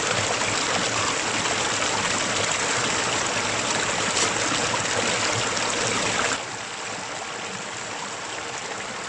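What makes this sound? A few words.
stream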